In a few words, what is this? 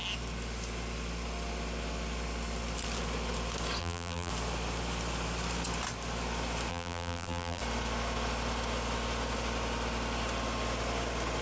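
tractor engine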